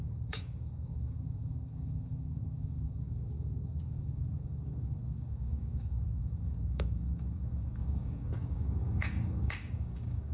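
Two sharp knocks about half a second apart near the end: a steel hammer striking a fossilized clam shell to break it open and expose the calcite crystals inside. One lone click comes about half a second in. Insects trill steadily and high-pitched throughout.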